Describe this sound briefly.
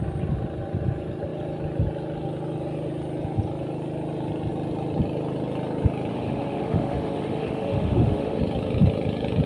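An engine running steadily.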